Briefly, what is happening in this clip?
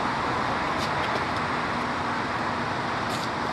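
Road traffic.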